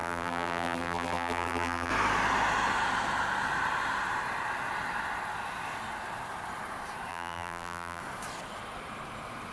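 A road vehicle driving past: the noise swells to its loudest about one and a half seconds in, then fades away slowly.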